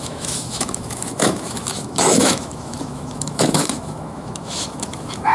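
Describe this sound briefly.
Packing tape on cardboard shipping boxes being slit with a blade and pulled loose: a series of irregular scrapes and rips, with the cardboard rustling as it is handled.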